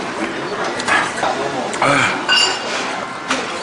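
Close-up eating sounds: slurping and chewing of a noodle-and-meat stew, with a short ringing clink of a metal utensil against a stainless steel bowl about two and a half seconds in.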